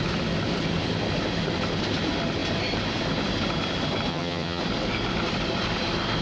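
Freight train rolling along, heard from aboard one of its cars: a steady, loud rumble of wheels and cars on the track, with a faint high whine held throughout.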